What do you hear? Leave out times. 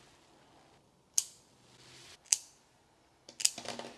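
Pet nail clippers snipping a cat's claws.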